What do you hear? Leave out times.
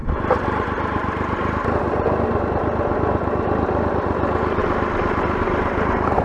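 Triumph Explorer's three-cylinder motorcycle engine running on the move.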